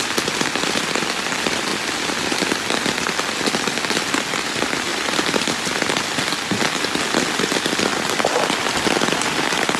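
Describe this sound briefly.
Rain pattering on the tent fabric, a dense steady spatter of drops.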